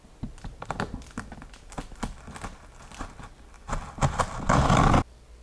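Cardboard box being opened by hand: a run of small crackles and scrapes as the flaps and packing tape are worked, then one loud rip of about half a second near the end.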